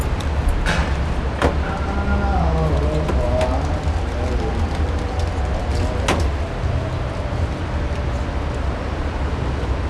觀音亭海濱公園, Magong City - In front of the temple
In front of the temple
Zoom H6+Rode NT4
Magong City, Penghu County, Taiwan, 23 October 2014